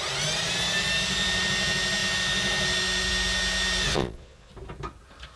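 Power drill boring a hole: the motor winds up in pitch, runs steadily, then stops abruptly about three and a half seconds in with a knock, followed by a few faint clicks.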